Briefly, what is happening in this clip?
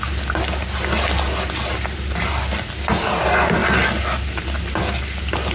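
A silicone spoon stirring a thick, bubbling étouffée in a stainless steel pot: soft bubbling and scraping with occasional light clicks.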